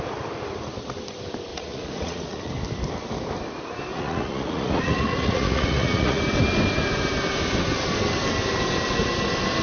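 Wind rumble and road noise from a bicycle ride, sped up fourfold. About five seconds in, a whining tone with several overtones joins in over the rumble, drifting slightly in pitch, and the sound grows louder.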